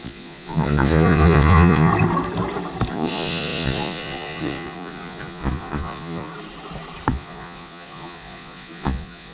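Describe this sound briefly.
Scuba diver breathing through a regulator underwater.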